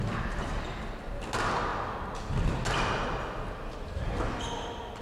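Squash rally on a glass court: three sharp cracks of the ball struck by rackets and hitting the walls, each ringing on in the hall, with short squeaks of court shoes and thuds of footfalls on the wooden floor between them.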